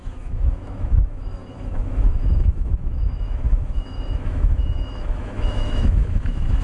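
Reversing alarm of heavy construction machinery beeping at an even pace, about seven beeps, starting about one and a half seconds in and stopping about five and a half seconds in, over the steady rumble of a diesel engine.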